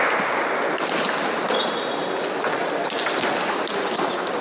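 Table tennis balls clicking: scattered, irregular sharp ticks of balls striking bats, tables and the floor, over a steady background hum of the hall.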